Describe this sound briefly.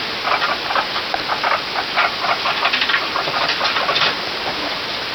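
Guinea pigs scampering around their cage.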